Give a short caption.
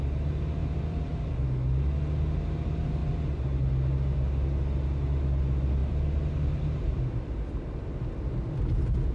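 Car engine and road rumble heard from inside the cabin while driving; the engine note steps up and drops back several times as the car speeds up and slows.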